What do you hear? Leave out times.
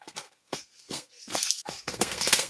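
White-eared brown doves (alimokon) beating their wings at a net trap.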